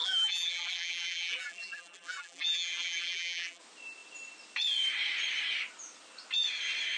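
Red-tailed hawk screaming four times, hoarse rasping screams about a second long each, roughly two seconds apart.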